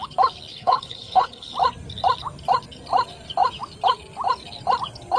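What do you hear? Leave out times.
White-breasted waterhen calling.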